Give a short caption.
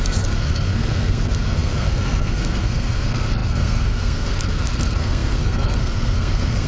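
Steady road noise heard from inside a moving vehicle: a deep, even rumble of engine and tyres, a faint steady whine, and scattered light rattles and clicks.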